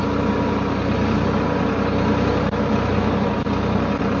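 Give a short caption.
Diesel tractor engine running steadily at an even pitch while pulling a moldboard plough through the soil.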